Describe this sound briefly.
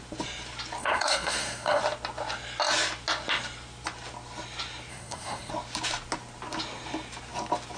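Light metallic clicks and clinks of fingers working the collet nut and bit of a Dremel rotary tool.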